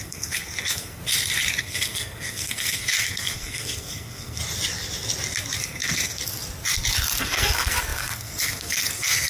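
Goats grazing, tearing and chewing dry grass among dry leaves: many short rustles and crunches, thickest in the last few seconds.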